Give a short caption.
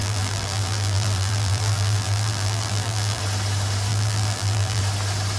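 Steady low hum of a kitchen appliance running.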